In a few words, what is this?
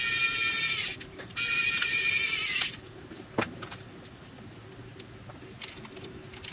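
electric screwdriver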